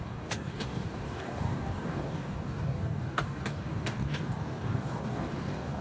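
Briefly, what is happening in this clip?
Steam locomotive on the 15-inch-gauge Romney, Hythe & Dymchurch Railway pulling away.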